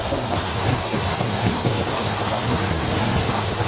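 Steady rush of a shallow river running fast over rocky riffles.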